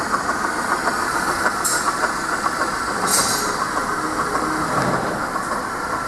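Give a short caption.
Steady machine-shop noise: a continuous mechanical rumble and clatter of machinery running.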